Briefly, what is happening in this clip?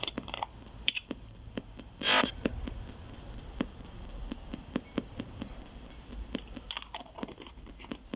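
PSB7 spirit box sweeping the AM band at a 250 ms rate.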